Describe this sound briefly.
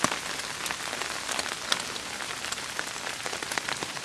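Steady rain falling, with many single drops ticking sharply and irregularly over the even hiss of the downpour.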